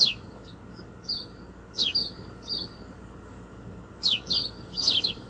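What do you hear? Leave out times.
Graphite pencil shading on paper.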